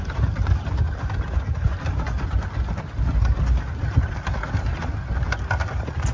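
Wooden water-buffalo cart rolling over a dirt track: a steady low rumble with scattered light knocks from the wheels and frame. The sound cuts off suddenly near the end.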